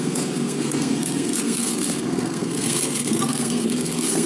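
Clear plastic shrink wrap on a cardboard box crinkling and crackling in quick, irregular clicks as hands handle it and peel it off. A steady low hum runs underneath.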